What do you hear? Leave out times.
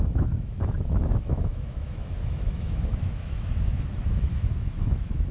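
Strong gusting wind buffeting the microphone over storm surf breaking on a rocky shore.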